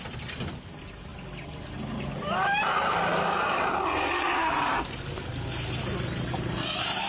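African elephants trumpeting and roaring loudly around a mating pair, the excited chorus of calls known as mating pandemonium. A sharp rising trumpet about two and a half seconds in leads into long, rough roars, and a loud rushing hiss comes near the end.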